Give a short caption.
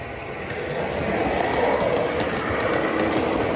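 00 gauge model train running past close by: motor hum and the wheels on the rails.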